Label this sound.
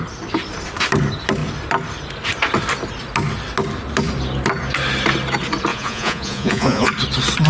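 mallet and chisel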